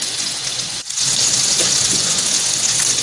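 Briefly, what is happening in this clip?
Urad dal batter balls deep-frying in hot oil in a kadai: a steady sizzle with fine crackling spatter.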